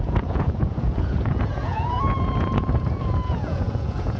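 Wind buffeting the microphone over the rumble and clatter of a Mack steel roller coaster train running along its track, ridden in the back row. In the middle, a rider lets out a high, held scream for about two seconds.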